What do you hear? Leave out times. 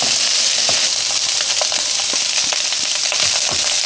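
Diced vegetables, ham and canned tuna sizzling in oil in a nonstick pan while a spatula stirs and scrapes them, with many short scraping strokes over a steady sizzle.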